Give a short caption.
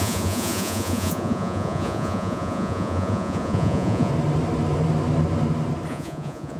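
Kitchen work: dishes and utensils clattering in scattered knocks over a steady machine hum.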